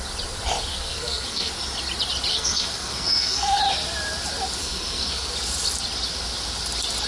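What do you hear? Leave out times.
Outdoor field ambience: small birds chirping in short, scattered calls over a low, steady rumble.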